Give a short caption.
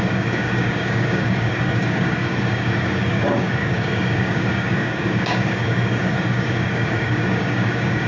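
Steady low rumble of a propane burner's flame under a pressure canner, with three sharp clinks of glass canning jars being set down inside the pot.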